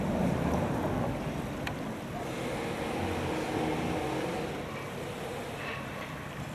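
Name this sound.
flowing water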